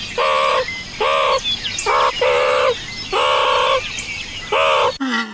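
Meerkat calling: a run of about seven short, high yelping calls, each under half a second, with faint small-bird chirps behind them. The calls stop abruptly near the end.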